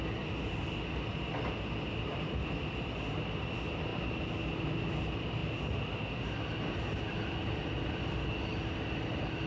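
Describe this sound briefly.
Taipei Metro C301 train running at steady speed, heard from inside the passenger car: a steady rumble of wheels on rail and running gear, with a constant high whine over it.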